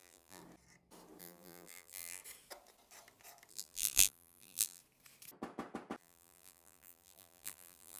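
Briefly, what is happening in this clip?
Close-up sounds of hand-stitching leather: thread drawn through a leather strap and keeper, with rubbing and rasping as it pulls tight, and a few sharp clicks or snips.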